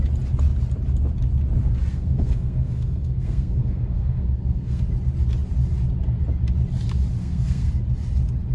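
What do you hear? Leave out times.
Steady low rumble of a pickup truck's engine and tyres, heard from inside the cabin as it drives slowly.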